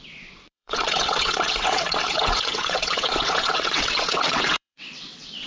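Running water, trickling and splashing steadily for about four seconds, starting and stopping abruptly.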